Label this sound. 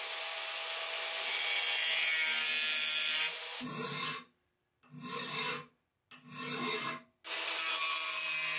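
angle grinder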